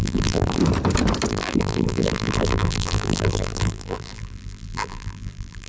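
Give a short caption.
A freshly caught bass flopping and thrashing as it is hauled aboard, knocking against the plastic kayak deck with rapid thumps and splashes.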